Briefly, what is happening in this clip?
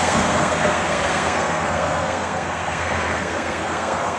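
Road traffic.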